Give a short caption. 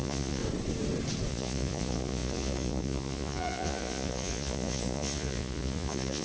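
Wheels of a moving passenger train, heard from beside the coach.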